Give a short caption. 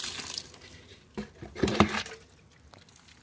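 Root-stimulant solution poured from a cup into potted grafted mai vàng plants, splashing and trickling into bone-dry potting medium that soaks it up at once. It comes as a series of short pours with brief gaps between them.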